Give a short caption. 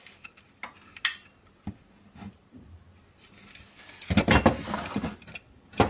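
Unboxing handling noise.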